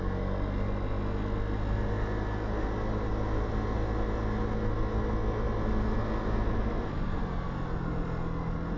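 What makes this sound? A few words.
motorcycle engine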